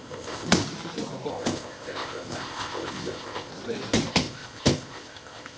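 Boxing gloves landing punches in sparring: a few sharp smacks, three of them in quick succession about four seconds in, with low voices in the gym underneath.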